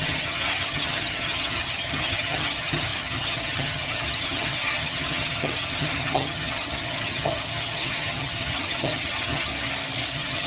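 Shredded chicken and sliced shiitake mushrooms sizzling steadily in oil in a wok while being stirred and tossed with a spatula, with a few light scrapes and taps of the spatula against the pan.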